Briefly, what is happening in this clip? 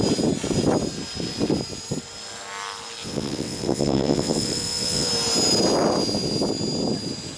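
Radio-controlled helicopter in flight: a steady high whine from its motor and rotors, wavering a little in pitch.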